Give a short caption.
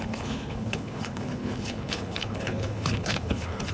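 Palette knife mixing oil and cold wax paint on a paper palette: faint, irregular clicks and taps of the blade over a low steady hum.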